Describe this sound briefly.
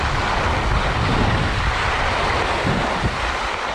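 Wind rushing and buffeting over a GoPro's microphone as a skier runs downhill, with skis hissing over groomed snow.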